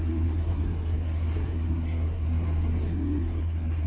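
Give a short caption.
Alexander Dennis Enviro200 MMC single-deck bus with a Voith automatic gearbox, heard from inside the passenger saloon: the engine runs steadily with a deep hum, under passengers' talk.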